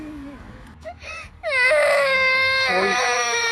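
A young girl crying in one long, loud, high-pitched wail that starts about one and a half seconds in, right after her scoop of ice cream has fallen off the cone onto the grass.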